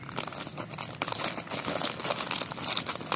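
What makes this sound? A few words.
snack packet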